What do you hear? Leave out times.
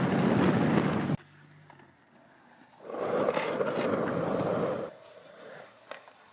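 Speedboat running at speed.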